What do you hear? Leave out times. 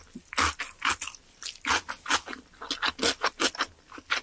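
A person chewing sushi with wet, sticky mouth noises: a steady run of irregular smacks and clicks as the rice and fish are bitten and chewed.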